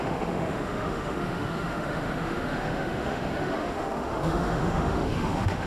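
Hand-held propane torch burning with a steady rushing hiss as its flame is played over an aluminium engine case. About halfway through, a low steady hum joins it.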